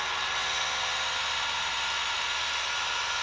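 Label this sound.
electric motor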